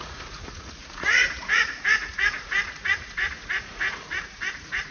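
Live decoy duck, a hen mallard, quacking in a long run of short, evenly spaced quacks about three a second, starting a little over a second in with the loudest first: a hen's calling series that draws drakes in.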